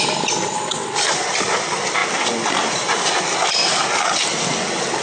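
Scattered light taps and rustles from macaques moving on dry leaf litter, with a steady high tone that stops about half a second in. Near the end comes a short, slightly falling call from a monkey.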